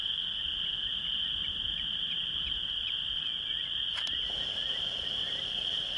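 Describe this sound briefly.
A steady high-pitched chorus of calling frogs, the loudest sound.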